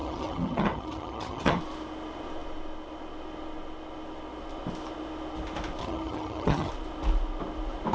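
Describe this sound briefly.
Steady hum of a small egg incubator running, with several sharp knocks and clatters as wooden queen-cell bars are set down in it.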